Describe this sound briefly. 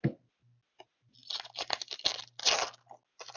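A few light taps of cards on a tabletop.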